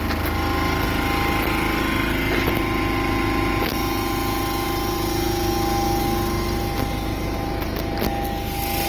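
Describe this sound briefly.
An electric multiple-unit train standing at the platform gives a steady hum of its onboard equipment, with several held tones over a low drone.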